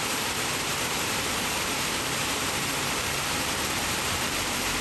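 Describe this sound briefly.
Heavy rain pouring steadily onto a street and foliage, a dense even hiss.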